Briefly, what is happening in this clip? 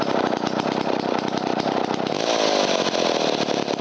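1960 Jobu D94 Tiger chainsaw, a 93 cc two-stroke, being started.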